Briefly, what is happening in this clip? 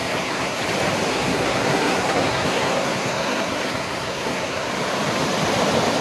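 Small waves lapping and washing over a flat rocky lakeshore: a steady rushing that swells and eases gently.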